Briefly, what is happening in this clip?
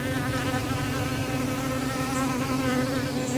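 A colony of honeybees buzzing around an opened hive in a steady, dense hum of several overlapping pitches. A few short knocks break in now and then.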